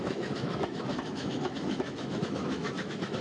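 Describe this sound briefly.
Bulleid three-cylinder light Pacific steam locomotive 34070 working a train: a rapid, steady beat of exhaust chuffs with hissing steam, while the wheels of the coaches clatter over the rail joints as they roll past.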